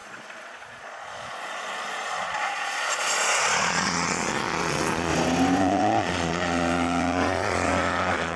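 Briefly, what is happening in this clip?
Motor vehicle engines passing on the road.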